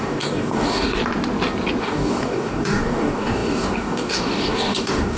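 Close-miked eating sounds: chewing with small wet mouth clicks, and one sharper click about two and a half seconds in.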